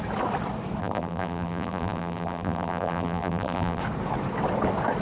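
Small fishing boat's engine running steadily, with scattered knocks and clatter as the catch is handled and one sharp knock about five seconds in.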